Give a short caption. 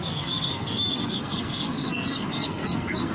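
Mallard ducklings peeping.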